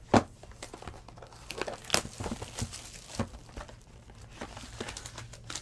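Foil trading-card pack wrappers crinkling and rustling as they are handled, with scattered sharp crackles; the loudest comes a little under half a second in.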